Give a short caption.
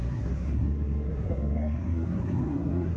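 Diesel engine of a single-deck service bus heard from inside the cabin, running with a steady low drone.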